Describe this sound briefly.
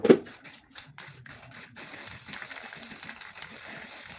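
Aerosol spray paint cans hissing onto poster board in long and short bursts that stop and start, with clicks and knocks between them.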